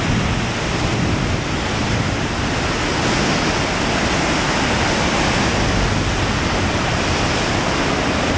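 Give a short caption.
Flooded, muddy creek swollen by Tropical Storm Lee's rains, pouring in whitewater over the remains of a dam: a loud, steady roar of rushing water.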